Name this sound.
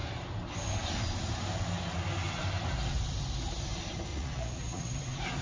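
flame jets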